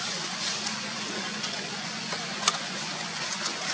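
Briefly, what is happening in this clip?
Steady outdoor background hiss with a low, even hum under it, and scattered faint crackles of dry leaves.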